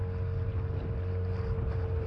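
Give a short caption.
Small Yamaha outboard motor running steadily at speed on an inflatable dinghy, a held whine over a low hum, with wind and water rushing past.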